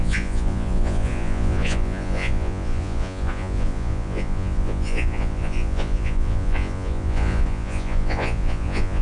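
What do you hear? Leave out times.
Close-miked biting and chewing of a flaky pastry, with many small, crisp crackles from the crust scattered throughout, over a steady low hum.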